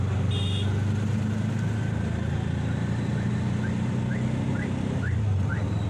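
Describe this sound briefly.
Auto-rickshaw engine running, heard from inside the open cabin.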